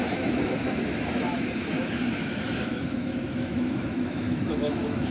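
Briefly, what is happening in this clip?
Siemens B80 light-rail car running at speed, heard from inside the car: a steady rumble of wheels on the track with a steady low hum.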